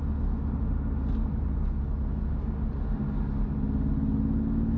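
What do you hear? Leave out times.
A BMW roadster driving on the road: a steady engine drone over heavy road and wind rumble.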